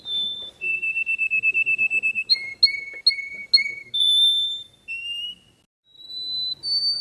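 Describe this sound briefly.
A small yellow finch singing: high, clear whistled phrases, some long and slowly falling, others quick runs of short repeated notes, with brief pauses between phrases.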